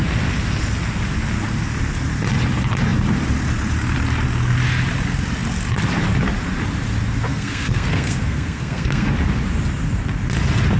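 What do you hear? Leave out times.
Aerial firework shells bursting one after another in a continuous barrage. Frequent deep booms and sharp cracks come over a steady low rumble.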